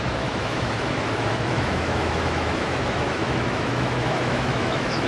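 Steady rushing of falling water, an even wash of noise at a constant level. A few short high bird chirps come in near the end.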